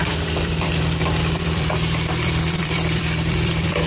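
Onions sizzling as they sauté in a pan on the way to caramelizing, over a steady low hum, with a few sharp clicks of the utensil stirring them against the pan.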